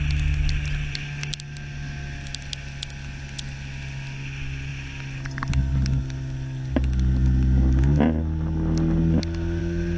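18 hp Tohatsu outboard motor running under way with splashing water. Its note is steady at first, then shifts several times in the second half, rising just after eight seconds and holding higher.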